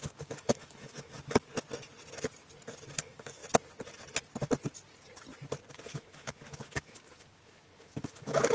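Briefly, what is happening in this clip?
A knife cutting and scraping a wine cork, with scattered light clicks.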